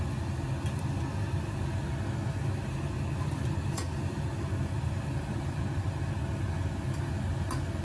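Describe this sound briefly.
A poori deep-frying in hot oil in a steel saucepan, over a loud, steady low hum. A few light clicks come from the slotted spoon against the pan as the poori is turned.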